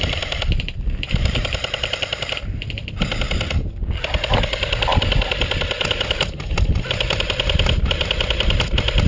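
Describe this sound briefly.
Airsoft electric rifles firing in rapid full-auto bursts, a fast rattle of shots in runs with short pauses between them.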